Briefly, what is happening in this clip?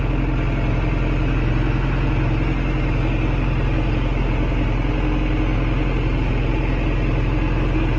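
John Deere tractor's diesel engine running steadily, heard from inside the tractor cab.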